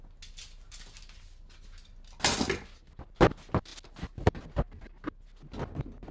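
Camping gear and cardboard boxes being moved and stacked by hand: rustling of bags and cardboard with light clinks and knocks. A loud rustle comes about two seconds in, then a run of quick clicks and taps.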